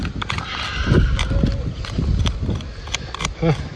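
Metal screwdriver tip picking and scraping at shale rock, an irregular run of clicks and scrapes.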